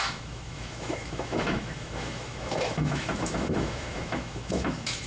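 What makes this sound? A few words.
handling noises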